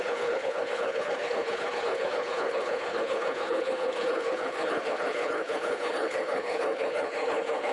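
Model freight train cars rolling along metal track, a steady whirring hum with faint clicking from the wheels.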